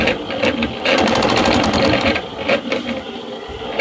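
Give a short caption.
Longarm quilting machine stitching at speed along a ruler.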